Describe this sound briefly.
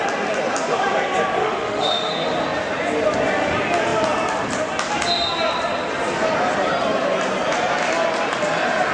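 Crowd chatter and shouting in a large gym during wrestling matches, with scattered thuds and claps.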